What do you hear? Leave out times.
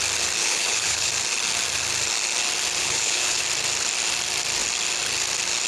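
Biax electric power scraper running steadily, its blade stroking across the metal surface of a planer's clapper-box cross slide. This is a roughing pass with a wide-radius blade set on a long stroke, laying down a crosshatch of scrape marks.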